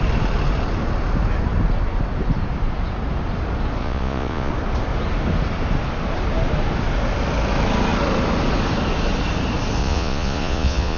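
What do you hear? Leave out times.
City road traffic heard from a moving bicycle.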